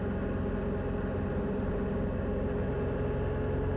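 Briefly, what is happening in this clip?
Triumph Sprint motorcycle's three-cylinder engine running on the move, heard from a camera mounted on the bike.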